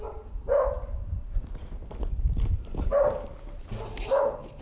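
A dog barking: three loud single barks, the first about a second in and the next two close together near the end, with a fainter one early on.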